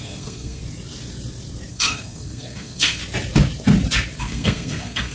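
Fabric rustling and brushing in short bursts as a cloth prayer garment is unfolded and handled by hand. The rustling starts about one and a half seconds in and comes in quick irregular bursts, a few with a soft thud as the cloth drops onto the table.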